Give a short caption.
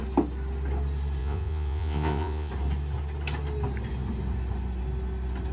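Komatsu PC200 crawler excavator's diesel engine running steadily under load while it works, with occasional sharp knocks and clanks.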